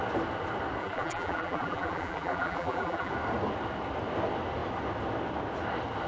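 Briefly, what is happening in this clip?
E217 series electric train running at speed on the track, a steady rumbling running noise with a steady whine and occasional sharp clicks from the wheels on the rails.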